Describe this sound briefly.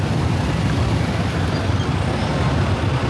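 Steady city road traffic.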